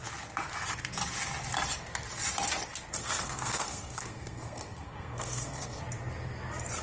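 Irregular clinks and scrapes of steel on steel as lumps of jaggery are tipped and scraped from a steel bowl into a steel mixer-grinder jar, with a faint low hum underneath.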